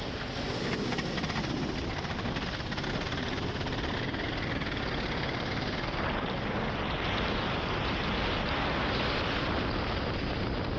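Go-kart engine running at speed, heard from an onboard camera, under a dense rush of wind and wet-track noise. The sound dips briefly near the end.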